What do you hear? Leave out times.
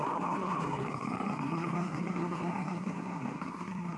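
Honda Odyssey buggy with a Zongshen engine running as it drives across the grass.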